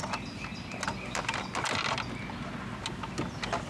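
Small plastic wiring-harness connector and dash trim being handled: a scatter of light plastic clicks and rattles as the locking tab is pressed and the plug is wiggled loose, the loudest click about two seconds in.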